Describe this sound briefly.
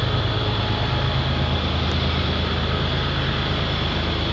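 BNSF freight train's three GE ES44 diesel locomotives working hard up a steep grade: a deep, steady engine drone that grows louder as the train approaches.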